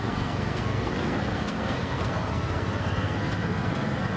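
Steady low rumble of road traffic and engines, with a few faint light clicks.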